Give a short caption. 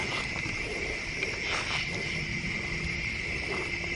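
A steady, high-pitched chorus of night insects trilling in the grass, with faint footsteps through the grass.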